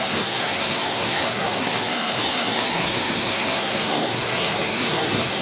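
Waterfall pouring down a cliff into a pool: a steady, even rush of falling water.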